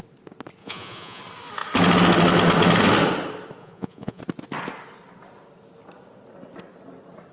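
Cordless drill with a countersink drill bit: it runs at a moderate level, then about two seconds in it is loud for about a second and a half as the bit cuts into the wooden board, and winds down. Scattered clicks and knocks before and after.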